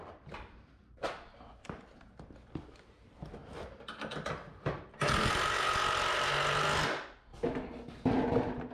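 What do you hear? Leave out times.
Cordless Milwaukee impact driver driving screws through a top roller bracket into a garage door panel.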